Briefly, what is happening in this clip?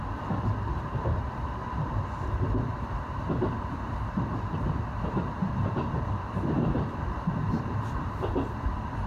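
Running noise heard inside the passenger car of an electric limited express train slowing into a station.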